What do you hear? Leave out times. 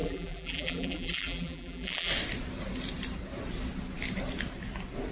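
Baby monkey eating a soft cake: a handful of short, sharp crackling and smacking noises as it bites and handles the food.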